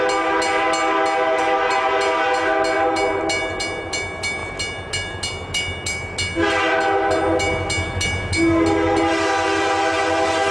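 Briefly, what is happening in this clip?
Diesel locomotive's multi-note air horn sounding the grade-crossing signal: long, long, short, long.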